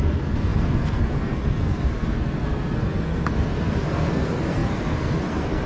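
Wind buffeting the microphone over the wash of surf against a rock ledge, with a couple of faint clicks. It cuts off suddenly near the end.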